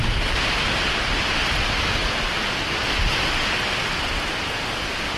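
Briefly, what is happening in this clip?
Strong wind rushing through pine trees, swelling and easing in gusts.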